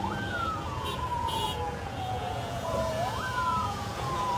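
Emergency vehicle siren wailing: it sweeps up quickly, then falls slowly over about three seconds, and sweeps up again about three seconds in. Low traffic rumble runs underneath.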